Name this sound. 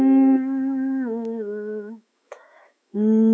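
humming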